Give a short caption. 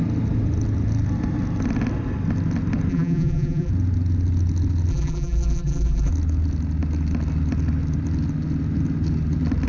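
Vehicle engine running under way over a rough dirt track, its pitch rising and falling, with scattered knocks and rattles from the bumps.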